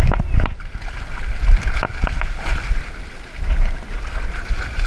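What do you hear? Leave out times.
Handling noise from an action camera strapped to a moving dog.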